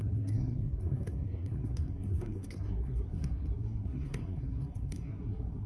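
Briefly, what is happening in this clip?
Scattered soft clicks and ticks as fingertips peel melon seeds one by one off wet skin, over a low background rumble.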